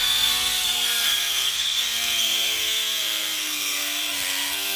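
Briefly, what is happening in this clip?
Angle grinder with a cutting wheel slicing through a PVC drain pipe.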